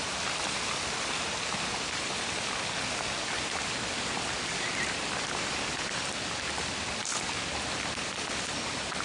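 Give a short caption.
Steady rain-like hiss of a stone fountain's jets splashing into its basin.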